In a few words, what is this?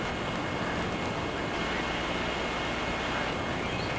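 outdoor ambience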